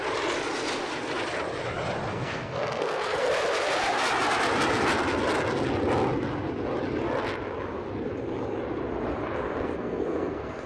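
Jet noise of a single F-16 Fighting Falcon on a low pass, loud throughout. It is loudest and crackling about three to seven seconds in, then eases as the jet pulls up and climbs away.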